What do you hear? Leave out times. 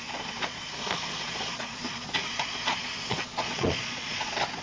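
Nitrogen hissing steadily from the air conditioner's copper coil tubing while it is purged for a leak repair, with scattered light clicks and scrapes of a tool working on the coil.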